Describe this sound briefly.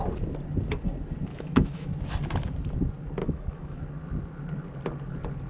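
Water slapping and knocking against the hull of a small fishing boat, with wind buffeting the microphone.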